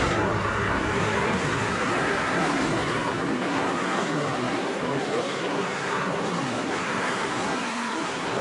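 Loud, steady rush of wind as air streams past a wingsuit flyer and the camera's microphone in high-speed flight.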